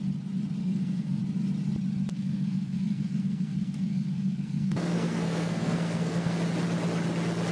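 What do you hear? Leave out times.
Single-engine floatplane's piston engine and propeller heard from inside the cabin.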